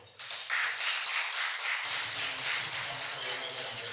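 An audience clapping: a dense run of claps that starts about half a second in and keeps on.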